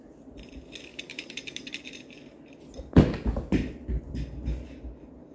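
Small cat-toy ball rattling in a quick run of clicks as it is batted across a laminate floor, then a loud thump about halfway through and several softer thumps as the kitten pounces.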